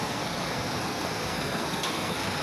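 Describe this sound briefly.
Blast furnace being tapped: a steady, even rushing noise of molten iron, gas and flame pouring from the taphole into the cast house.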